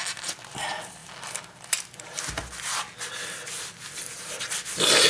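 Utility knife cutting and scraping at the edge of a linoleum patch, a run of short, irregular scratchy strokes, trimming back a puckered ridge. A louder rubbing rustle comes near the end.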